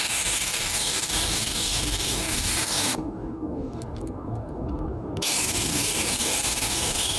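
Steam cleaner hissing as it jets steam onto a car window's tint film to soften the adhesive. The hiss cuts off about three seconds in and starts again about two seconds later.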